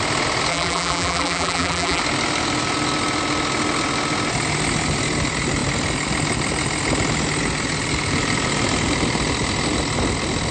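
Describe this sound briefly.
Scania R tractor unit's inline-six diesel engine idling steadily, heard close up in the open engine bay.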